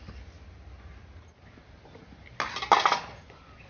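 A brief clatter on a stainless steel plate about two and a half seconds in, lasting about half a second, as something is set down in it.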